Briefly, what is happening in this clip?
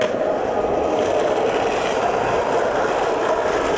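Skateboard wheels rolling on asphalt: a steady rolling rumble.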